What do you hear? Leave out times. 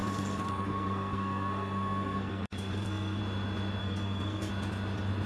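ABL80 FLEX blood gas analyzer running its sensor initialization: a steady low machine hum with a thin high whine that starts and stops a few times as it pumps solution through the new sensor cassette.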